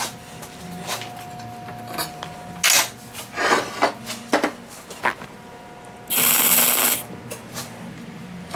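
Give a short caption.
Tack welding with a Miller-Matic wire-feed welder running dual-shield flux-cored wire.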